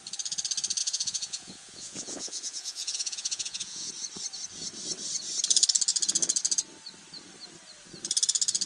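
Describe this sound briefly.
Young birds' begging calls.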